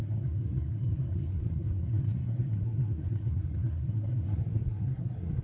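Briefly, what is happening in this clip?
Steady low rumble of a Boeing 737-800's CFM56-7B jet engines and rushing air, heard inside the cabin during the climb after take-off.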